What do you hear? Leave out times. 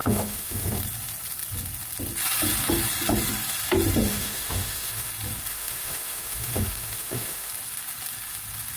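Tomato, garlic and spice sauce sizzling and frying in oil in a glazed clay pan.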